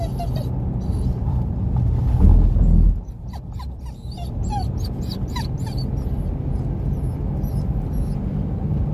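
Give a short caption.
Steady low rumble and drone of a car cabin on the move.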